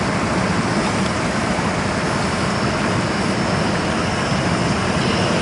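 Portable gas-canister stove burning steadily under a kettle, a low even roar of the burner, mixed with the rush of a mountain stream.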